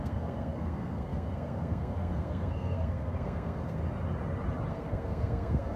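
Steady low rumble of distant heavy transport, with no distinct events apart from a couple of faint clicks.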